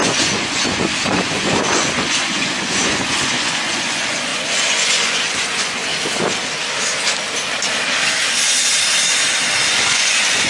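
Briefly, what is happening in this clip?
New Zealand Railways Ja-class 4-8-2 steam locomotive 1275 rolling slowly past, with steady steam hissing and the wheels clunking over rail joints.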